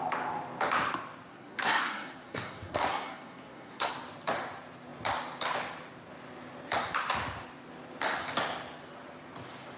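Air hockey puck and plastic mallets knocking against each other and the table rails: about a dozen sharp clacks at an uneven pace, each ringing briefly, over a faint steady hum.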